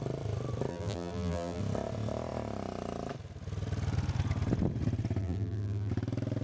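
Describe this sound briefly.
Small motorcycle engine running as the bike is ridden, with voices over it.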